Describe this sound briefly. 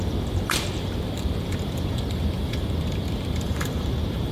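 Gloved hands catching and slapping a drill rifle as it is spun.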